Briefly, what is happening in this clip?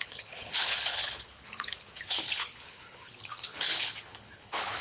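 Water splashing and dripping in a few short pours as washed, soaked rice is lifted out of its water to drain.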